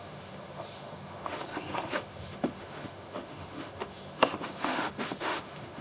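A rag rubbing and wiping against the plastic hull of a kayak in irregular strokes, with a few harder scrubbing strokes toward the end.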